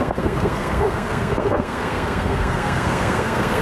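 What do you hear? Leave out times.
Utility boom truck's engine running steadily to drive the hydraulic crane as it moves a broken power pole, with wind buffeting the microphone and scattered knocks.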